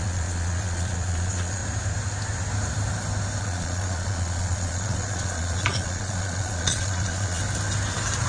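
Pot of dried white beans simmering in water, with faint bubbling over a steady low hum. A sharp click comes right at the start, and there are a couple of faint ticks later.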